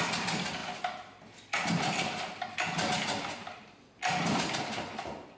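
A 3.5 hp Briggs & Stratton single-cylinder engine being pull-started over and over, roughly every two seconds: each yank of the recoil starter gives a short burst of cranking that fades out within about a second, and the engine never settles into a steady run. The engine has just been submerged in water in an attempt to hydrolock it.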